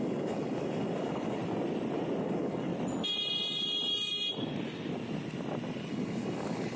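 Steady road and wind noise of moving along a street. Near the middle, a vehicle horn sounds once, held for a little over a second.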